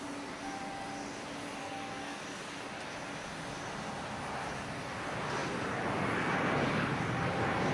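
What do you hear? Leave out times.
Airbus A320-200 airliner's jet engines on landing approach and touchdown.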